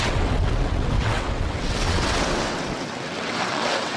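Wind buffeting the microphone over the rush of sea water past the bow of a sailboat under way. The low wind rumble drops away about three seconds in, leaving the steady hiss of the water.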